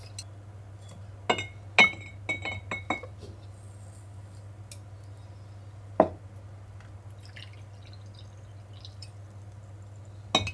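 Ceramic sake ware clinking and being set down: a quick run of ringing clinks about a second in, then a single knock in the middle and two more near the end, over a steady low hum.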